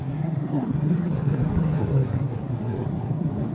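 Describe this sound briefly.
Onboard sound of a Yamaha SZ motorcycle riding along a road: its single-cylinder engine running steadily under road and wind noise, with a few brief swells from passing traffic.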